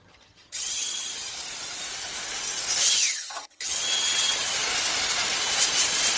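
Angle grinder with an abrasive disc grinding a steel square tube clamped in a vise, in two long passes with a short break between them. Each pass is a loud hiss over a high steady whine that drops in pitch just before it stops.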